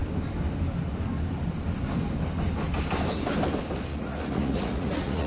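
Moving passenger train heard from inside the carriage: a steady low rumble from the running gear, with the wheels clicking over rail joints from about halfway through.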